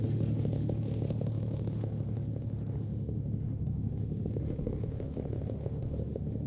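Supermarine Spitfire's V12 piston engine and propeller running steadily through a display pass, easing slightly in loudness partway through.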